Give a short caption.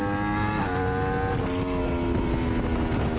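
Yamaha R1 inline-four engine at full track pace.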